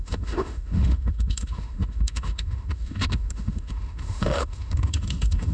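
Hands fitting wire ring terminals and the bolt onto a battery's negative terminal: scattered small clicks, taps and scrapes of metal and plastic, with a louder knock about four seconds in.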